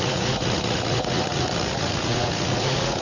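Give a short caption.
Large two-stroke chainsaw cutting through a teak log at high revs under load.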